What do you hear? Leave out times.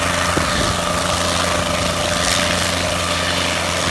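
Guimbal Cabri G2 light helicopter, with its four-cylinder Lycoming piston engine, lifting off and hovering low before moving away.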